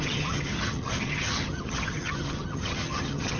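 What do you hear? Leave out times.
Strong wind buffeting the microphone in a rough, uneven rumble, with many small ticks of rain spattering over it.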